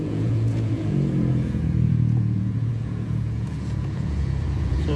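Kia Picanto's engine running at idle, its pitch rising a little between a half and one and a half seconds in, then holding steady.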